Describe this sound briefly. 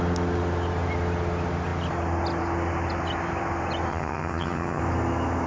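Outdoor morning ambience: a steady low mechanical hum with a few short, high bird chirps over it.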